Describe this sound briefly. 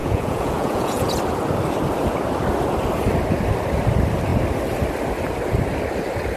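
Mountain river water rushing steadily over rocks and small rapids.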